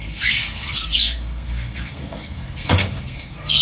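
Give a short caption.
Pomeranian puppies squeaking and yipping as they play, in short high-pitched calls scattered throughout.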